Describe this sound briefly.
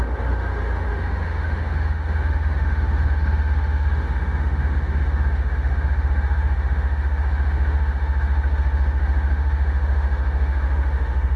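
Paramotor engine and propeller running steadily in flight, a loud continuous low drone.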